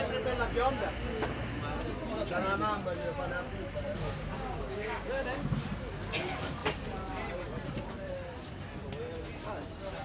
Aurora, Torino, Italy - Piazza della Repubblica market/mercato
19 March 2015, 09:02